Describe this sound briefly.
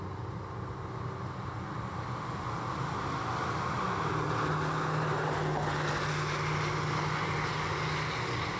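Emergency vehicles' engines and tyre noise as they drive past, the engine note rising as one accelerates.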